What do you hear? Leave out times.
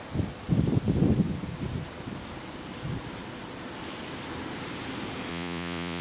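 A car passing on a wet, slushy road.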